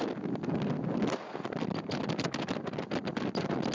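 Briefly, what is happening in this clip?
Wind buffeting the microphone on a moving speedboat, over the rush of the boat's motor and water.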